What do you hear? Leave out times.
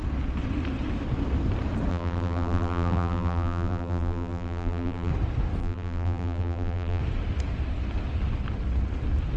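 Riding a bicycle through snow: a steady low rumble of wind on the microphone and tyres on the snowy road.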